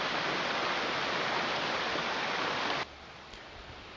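Small mountain stream rushing over rocks in a cascade, a steady wash of water noise. It cuts off abruptly about three seconds in, leaving a much fainter hush.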